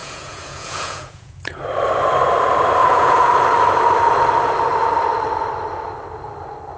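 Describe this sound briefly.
A man's deep breath close to the microphone.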